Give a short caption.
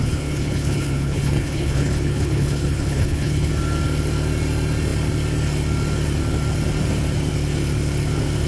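ATV engine running steadily while riding a dirt trail, heard from the rider's seat.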